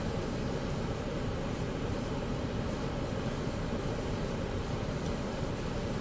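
Steady rumbling noise with no distinct events, heaviest in the low end.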